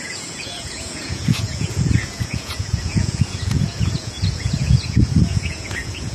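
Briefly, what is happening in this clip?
Outdoor ambience: small birds chirping faintly over a steady high insect drone, with irregular low thuds and rustling close to the microphone throughout.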